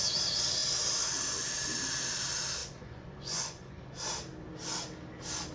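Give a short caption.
Tabby cat with its nose right at the microphone.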